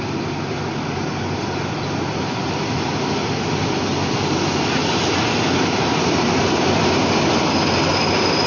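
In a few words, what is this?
diesel locomotive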